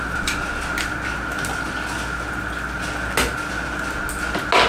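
Small metal clicks and taps of a hex driver and screws as the brushed motor is unscrewed from a 1/10 RC touring car chassis: a few light ticks, a sharper click a little past three seconds in, and two loud sharp clicks close together near the end.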